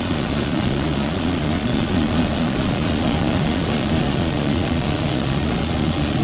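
Steady industrial machinery hum: a low drone with a few even tones under a constant rushing noise, with no change.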